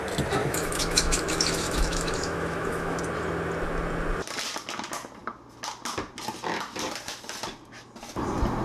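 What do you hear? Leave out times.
A small kitchen knife cutting through a whole apple onto a wooden cutting board.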